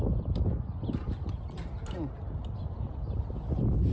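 Wind buffeting a handheld phone's microphone as a low rumble, with scattered handling knocks and clicks.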